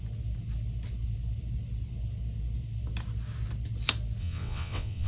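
Sticker sheets and paper being handled on a desk: soft rustles and small clicks starting about three seconds in, with one sharper tap just after four seconds, over a steady low hum.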